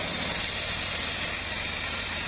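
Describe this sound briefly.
Home-built bandsaw sawmill running steadily, its blade ripping a plank lengthwise into slats, over the even drone of the machine's drive.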